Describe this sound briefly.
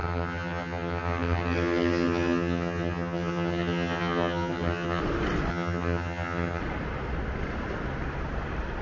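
City street traffic: a steady wash of passing cars and other road vehicles.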